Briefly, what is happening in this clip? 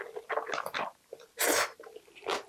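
A person eating jjajang ramen noodles: several loud slurps.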